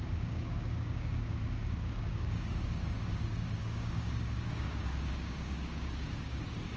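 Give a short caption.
Automatic car wash heard from inside the car's cabin: water spray hissing on the windshield and body over a steady low machinery rumble.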